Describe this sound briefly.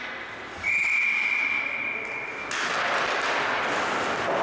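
A couple of sharp knocks.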